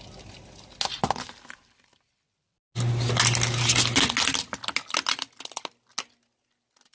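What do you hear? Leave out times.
Car tyre rolling over and crushing small plastic toy teacups and saucers.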